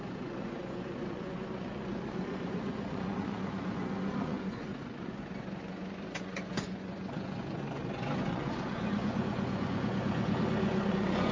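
Tractor diesel engine running steadily, heard from inside the cab while it drives over a corn silage pile to compact it; the engine grows louder about two-thirds of the way through as it takes more load.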